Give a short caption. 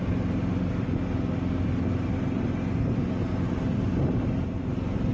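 Moving golf cart running steadily, with heavy wind rumble on the microphone.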